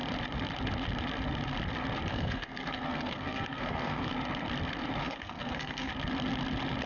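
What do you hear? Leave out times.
Wind rushing and buffeting over the microphone of a camera mounted on a road bicycle, mixed with tyre and road noise, while riding in a group at about 20 mph. It is a steady rush with an unsteady low rumble.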